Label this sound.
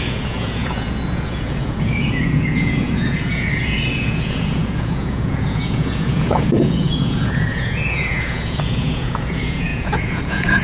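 birds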